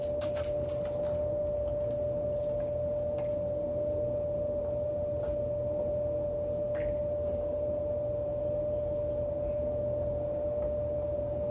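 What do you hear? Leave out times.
A steady, single-pitched hum that holds unchanged throughout.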